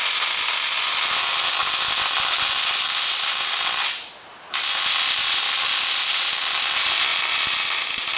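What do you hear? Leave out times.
MIG welder arc crackling and sizzling steadily as .035 wire is run into thick steel plate.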